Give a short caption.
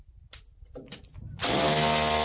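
Chainsaw running steadily as its bar plunge-cuts a mortise upward into an overhead timber beam.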